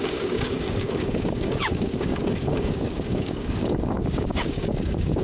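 Pony-drawn cart rattling and rumbling as it is pulled at speed over bumpy grass, with many small clicks and knocks from its frame and fittings. A short falling squeak sounds about one and a half seconds in.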